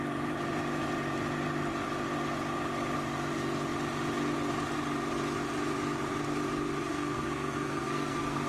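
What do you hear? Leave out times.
115 hp outboard motor running at a steady, unchanging speed while the boat tows a tube.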